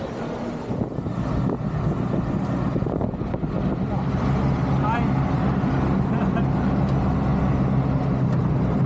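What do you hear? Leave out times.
Auto-rickshaw engine running, heard from inside the passenger cab in city traffic.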